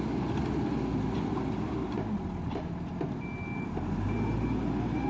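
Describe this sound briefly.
Hidromek 102B backhoe loader's diesel engine working hard, rising and dropping back several times as it scoops and loads soil.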